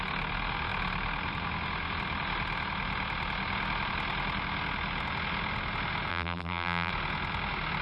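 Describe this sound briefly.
Tractor engines at work ploughing.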